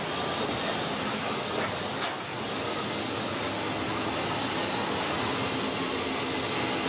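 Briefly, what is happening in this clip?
Komori Lithrone sheetfed offset printing press running steadily, a dense mechanical rumble with a thin high whine held over it.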